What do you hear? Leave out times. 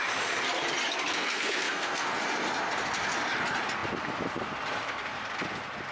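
Heavy road traffic passing close by.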